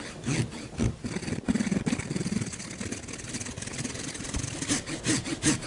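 Small hand saw cutting through a branch of very hard hawthorn wood in quick back-and-forth strokes, about three a second, making a flush cut against the trunk. The strokes grow louder and more distinct over the last second and a half.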